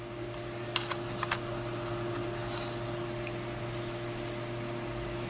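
Steady low electrical hum with a faint high whine, and a few faint light clicks about half a second in.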